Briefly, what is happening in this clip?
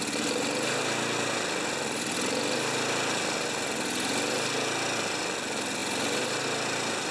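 Tecumseh 6.5 HP VLV single-cylinder four-stroke lawn mower engine running steadily, its pitch wavering a little. It is running on a homemade governor rod whose length was a first guess.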